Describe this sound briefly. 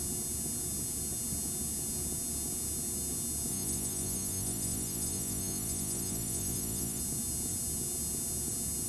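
Steady electrical hum and hiss, unchanging throughout, with many faint steady tones and no other events.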